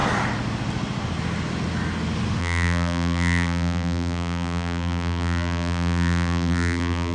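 A motor engine running steadily, a low hum, with two pairs of short high calls about three seconds in and again near the end.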